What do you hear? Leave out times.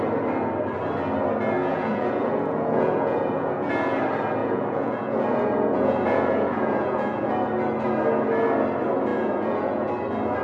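Full peal of the Domtoren's hand-rung swinging church bells, all ringing together, heard from inside the bell chamber: a dense, unbroken clangour of overlapping strikes at many pitches.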